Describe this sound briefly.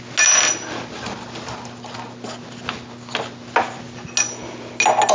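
Steel tooling clinking and clanking on a lathe as a drill is fitted into the tailstock drill chuck: a string of sharp metallic clinks with a short ring.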